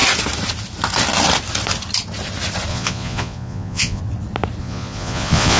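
Packaging being unwrapped: a foam wrap sheet and plastic rustling and scraping against a cardboard box in several short bursts, the loudest at the start and about a second in.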